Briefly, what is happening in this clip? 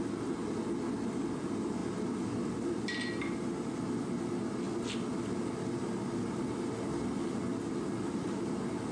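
Gas forge burner running steadily while a hammer strikes red-hot stainless steel wire on an anvil, flattening it. A few single blows.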